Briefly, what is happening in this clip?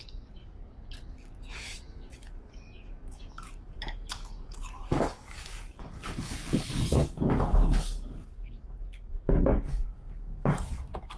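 Close-up eating sounds: bites and chewing of a slice of soft raisin bread spread with jam.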